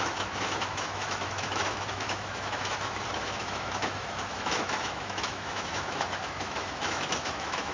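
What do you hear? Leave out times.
Heavy rain falling onto standing floodwater and wet pavement: a dense, steady hiss of drops splashing, with a low hum underneath for much of it.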